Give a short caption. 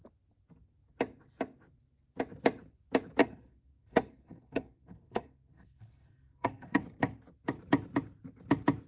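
Key action of a homemade wooden pipe organ, keys and pallet valves clacking as the keys are pressed and released.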